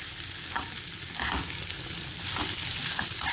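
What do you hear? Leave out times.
Wooden spatula stirring and scraping poha (flattened rice) with spice masala in a kadhai, over a light sizzle.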